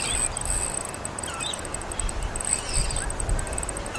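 Wind noise on the microphone, with an uneven low rumble that is strongest in the second half, and a few short bird chirps.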